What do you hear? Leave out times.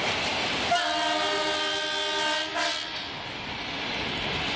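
CFR class 60 diesel-electric locomotive running under power as it moves passenger coaches, its engine and the rolling wheels heard over the rails.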